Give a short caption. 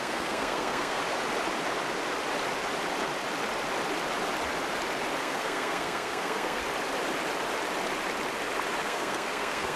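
A shallow mountain river rushing steadily over rocks and boulders through white-water riffles.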